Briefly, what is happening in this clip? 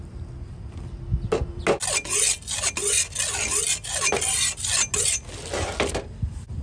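Heavy knife scaling and chopping small fish on a wooden stump chopping block.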